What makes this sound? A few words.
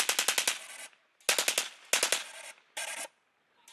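machine gun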